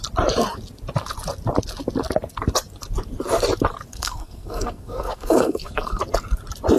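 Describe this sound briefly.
Close-miked eating.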